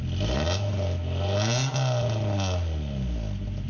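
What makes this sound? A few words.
car exhaust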